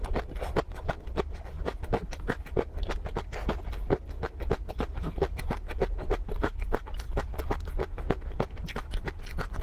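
Close-miked chewing of crunchy peanut sauce and black fish roe: a dense, fast run of crisp crunches and pops, several a second, over a steady low hum.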